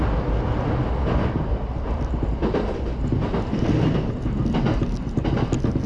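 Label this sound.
train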